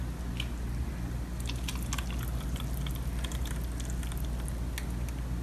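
Thick blended mango purée poured from a blender jar into plastic cups: faint soft wet plops and small clicks, mostly through the middle, over a steady low hum.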